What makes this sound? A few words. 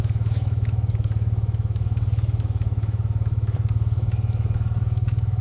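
motorcycle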